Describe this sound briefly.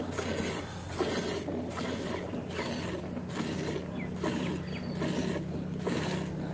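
Cow being milked by hand into a steel bucket.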